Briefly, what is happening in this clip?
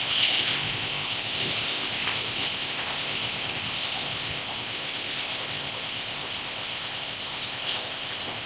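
Steady rain falling, a dense even hiss, with a few brief louder taps.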